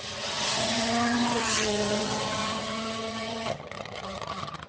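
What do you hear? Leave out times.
Hyundai i20 WRC hybrid rally car's 1.6-litre turbocharged four-cylinder engine revving hard on the road. Its pitch climbs through several gear changes and drops away under braking.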